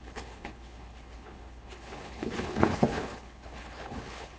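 Fabric scissors snipping through a white cotton poplin dress shirt beside a felled seam, with the cloth rustling as it is handled. A louder flurry of snips and rustles comes about two and a half to three seconds in.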